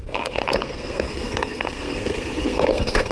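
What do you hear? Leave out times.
Handling noise on a swinging camera.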